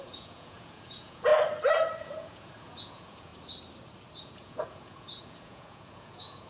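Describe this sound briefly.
A dog barking.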